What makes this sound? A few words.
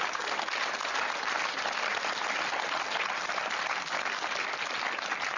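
audience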